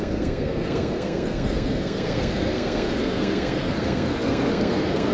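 Steady low rush of wind buffeting the microphone, mixed with breaking surf.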